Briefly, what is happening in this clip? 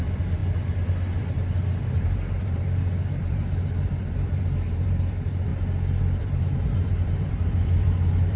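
Heavy diesel truck engine running with a steady low drone.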